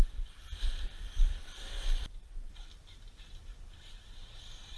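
Gusty wind buffeting the microphone, with the faint, intermittent high whine of a 6S brushless-powered 1/10 RC truck running in the distance.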